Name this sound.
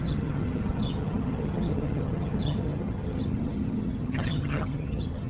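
bird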